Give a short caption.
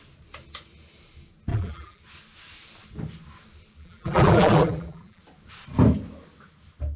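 Irregular knocks, scrapes and clatter of objects being handled by hand.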